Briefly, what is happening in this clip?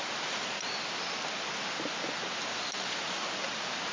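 Scissors snipping through thin leather: a handful of short, sharp snips at uneven spacing.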